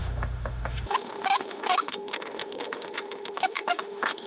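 Irregular light clicks and taps of metal hand tools and bolts, several a second, as fasteners are fitted to the intake elbow.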